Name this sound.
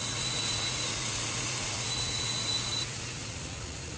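indoor grill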